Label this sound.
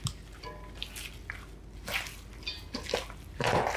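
kimchi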